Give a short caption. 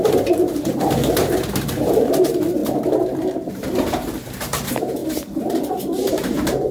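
Many domestic pigeons cooing at once in a loft, a dense overlapping murmur of coos, with scattered sharp clicks among them.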